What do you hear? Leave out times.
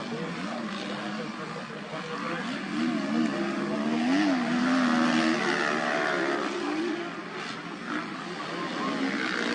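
Several motocross dirt bikes riding the track, their engines revving up and down continuously with pitches rising and falling as they pass.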